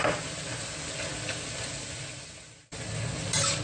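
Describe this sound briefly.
Metal spatula scraping and clinking against a steel wok as beef and wood ear mushrooms are stir-fried and scooped out onto a ceramic plate, with frequent sharp clinks over the food sizzling and a steady low hum.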